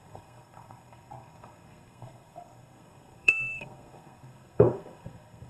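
A short, bright chime-like ding about three seconds in, added as an effect when the "Milk!" caption pops up, followed just over a second later by a dull thump.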